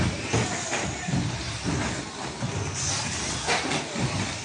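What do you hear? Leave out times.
Several two-wheel-drive short-course RC trucks racing on a carpet track: a continuous hiss and whine of their electric motors and tyres, broken by frequent knocks and clatter.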